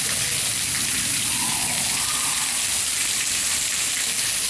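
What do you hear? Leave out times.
Steady hiss of running water, with faint small crunches as an Asian small-clawed otter chews its food.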